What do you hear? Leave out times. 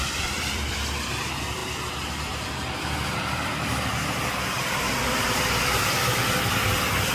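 Road traffic on rain-wet streets.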